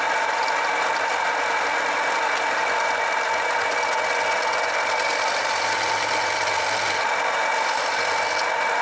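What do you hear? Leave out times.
Home-built lathe with a 1 hp single-phase motor running under power, its 160 mm three-jaw chuck spinning.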